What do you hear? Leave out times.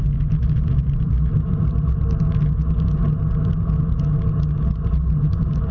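Steady, loud low rumble of wind buffeting a bike-mounted camera's microphone at about 40 km/h, mixed with tyre and road noise from a road bike on wet tarmac.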